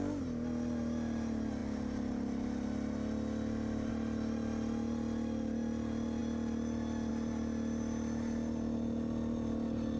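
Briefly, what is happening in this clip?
Kawasaki KFX 700 V-Force quad's V-twin engine running under load at a mostly steady pitch.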